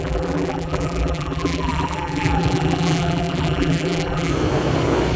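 Steady low rumble of a car's engine and tyres moving through traffic. A faint high tone holds about a second in, then slides down in pitch over about three seconds, with a brief return of the tone near the end.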